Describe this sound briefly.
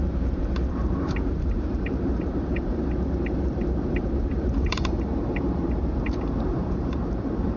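Steady road and engine rumble inside a car's cabin while driving on an expressway.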